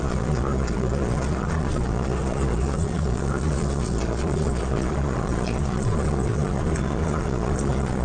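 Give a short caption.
Two young rabbits munching hay and green stems close to the microphone: a fast, steady crackle of chewing and nibbling, with dry hay rustling as they nose through it.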